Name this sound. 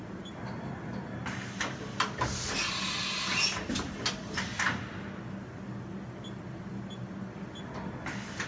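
CNC machining center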